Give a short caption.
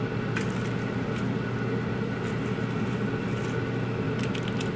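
Kitchen cooking sounds: a steady hum and hiss with a few scattered clinks and taps of a spoon against a pan and plates.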